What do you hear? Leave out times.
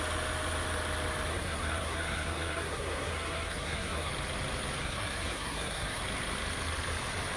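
Subaru boxer engine idling steadily.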